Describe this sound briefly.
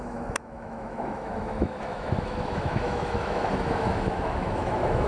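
Docklands Light Railway train running into a station and slowing, its motor whine falling steadily in pitch over the wheel and rail rumble.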